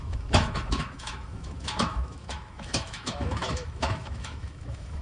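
Irregular knocks and clatter from a boat trailer being pushed by hand over a rough dirt road, with men's voices calling out.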